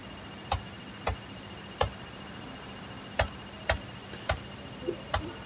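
About eight sharp computer clicks at uneven gaps, as presentation slides are skipped forward one after another. A faint steady hum runs beneath them.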